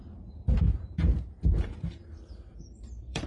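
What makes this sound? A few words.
footsteps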